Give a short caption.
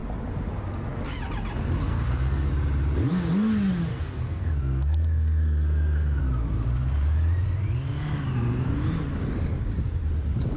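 2001 Suzuki Bandit 600's inline-four engine accelerating and shifting up through the gears: its pitch climbs again and again and drops back at each gear change.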